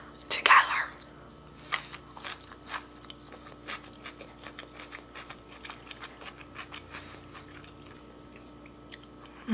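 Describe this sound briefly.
Close-up chewing of a mouthful of sushi right at the microphone, ASMR-style: wet mouth clicks and soft crunches, with a few louder bites.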